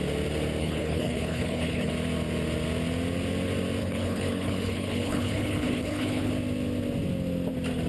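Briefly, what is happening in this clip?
Hobby stock race car's engine heard from inside the cockpit, running hard on a dirt oval.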